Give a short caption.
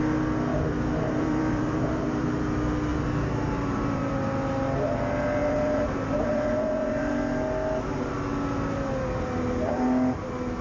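A 1968 Porsche 911's air-cooled flat-six racing engine, heard from inside the cockpit at speed on track.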